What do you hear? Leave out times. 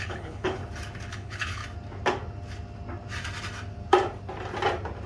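Plastic basket of a Philips Airfryer XXL, loaded with frozen fries, being handled and set down into its drawer: rubbing scrapes and rattles with several clacks.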